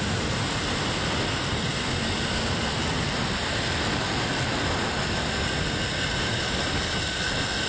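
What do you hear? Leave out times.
Steady rush of wind over the microphone as a rider speeds down a zipline.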